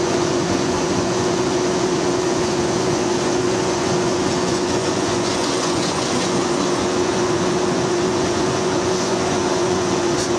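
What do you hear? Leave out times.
Class 37 diesel locomotive heard from inside its cab while running along the line: a steady, loud engine and running noise with one constant hum that holds unchanged throughout.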